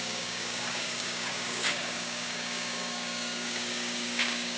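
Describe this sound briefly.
Dynapower 200 A, 12 V plating rectifier running under load into a load bank: a steady electrical hum under an even rushing noise, with a few faint clicks.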